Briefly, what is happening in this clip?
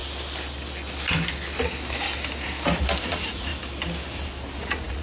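Soft, irregular clicks and taps of hands working cotton warp thread around a wooden loom rod while pulling it tight, a few louder ticks among them.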